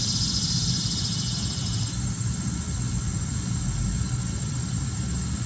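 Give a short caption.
Outdoor summer ambience.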